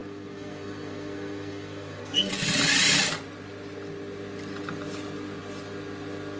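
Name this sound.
sewing machine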